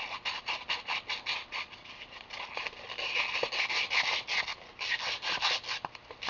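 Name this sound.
sandpaper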